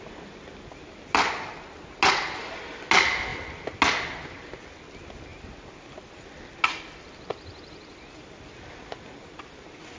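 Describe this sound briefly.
Sledgehammer driving a stake into the ground.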